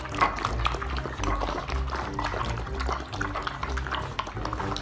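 Several puppies eating from bowls: a fast, irregular run of wet lapping and smacking clicks.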